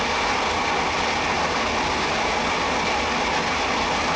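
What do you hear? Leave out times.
Taiwan Railway non-air-conditioned ordinary-class passenger car running at speed: a steady rumble of wheels on rails and rushing air, heard through the open end door. A few brief high clicks come through now and then.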